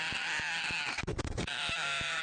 Speech > Solo speech
Girl Screaming & Screeching
clicking, screaming, screeching